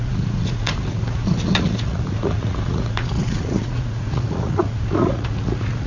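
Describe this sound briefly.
Domestic cat purring steadily and faintly while rolling on a carpet under the effect of catnip, with scattered soft rustles and clicks as it rubs against the carpet.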